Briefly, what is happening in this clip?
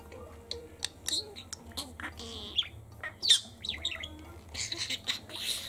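Lutino budgerigar chattering: an irregular run of quick, high chirps and squawks, some sliding in pitch.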